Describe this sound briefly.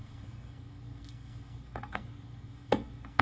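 Precision screwdriver working the pentalobe bottom-case screws out of a MacBook Air, with scattered sharp clicks and taps as the bit meets the screws and the small screws and tool are set down. A steady low hum runs underneath.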